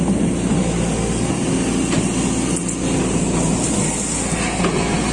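SANY SY215C excavator's diesel engine running steadily under load, heard from the operator's cab as the arm and bucket dig a trench.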